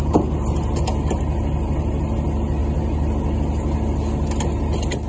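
A fishing boat's engine running with a steady low drone, with one short knock about half a second in.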